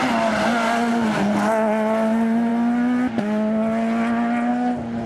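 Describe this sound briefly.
Peugeot 207 S2000 rally car's naturally aspirated four-cylinder engine running hard at high revs through a corner.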